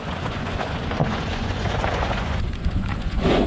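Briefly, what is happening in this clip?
Bicycle tyres rolling along a road: a steady hiss with scattered small clicks and rattles.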